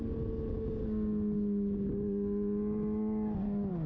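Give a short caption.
Motorcycle engine running hard on a racetrack with a steady rushing noise underneath.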